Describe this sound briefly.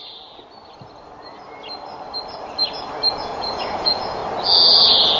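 Outdoor bird ambience: birds calling.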